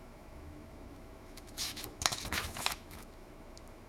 Sound effects > Objects / House appliances
Softcover Pages
I turn and flip through the pages of a softcover book